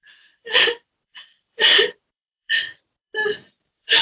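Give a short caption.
A woman crying: about ten short, choked sobs and gasping breaths.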